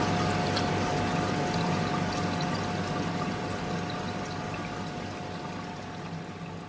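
Reef aquarium water circulating, a steady pouring and trickling of water with a steady hum from the tank's pump, gradually fading out.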